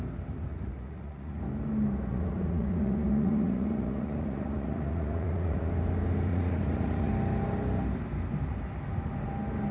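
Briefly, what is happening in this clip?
Car engine and road noise heard from inside the cabin while driving.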